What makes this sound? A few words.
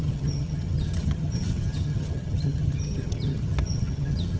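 bird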